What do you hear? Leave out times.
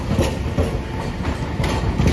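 Hiroden articulated tram rolling slowly past at close range, its steel wheels clacking over the track joints with a low rumble.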